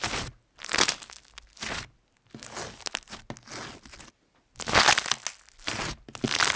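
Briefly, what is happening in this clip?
Hands kneading, folding and squeezing a glossy slime flecked with gold bits, giving loud, irregular crackling and popping in quick bursts.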